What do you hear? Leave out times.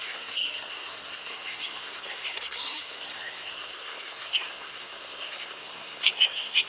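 Wild birds singing and calling: scattered short chirps and whistled notes.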